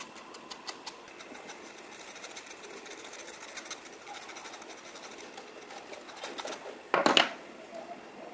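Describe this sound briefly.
A thin metal pick scraping old glue from a small speaker driver's ribbed surround, making a long run of fine, fast scratchy ticks.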